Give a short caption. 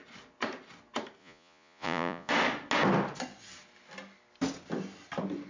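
Nailed wooden back boards of an old chest of drawers being worked loose and taken off: a few sharp knocks.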